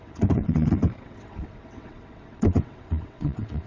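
Computer keyboard typing and backspacing in irregular bursts of key clicks, over a steady low hum from the recording computer.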